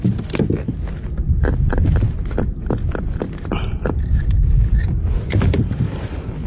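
Scattered irregular knocks and clatters as a freshly caught fish, the jig and the landing net are handled inside a plastic fishing kayak's cockpit, over a steady low rumble.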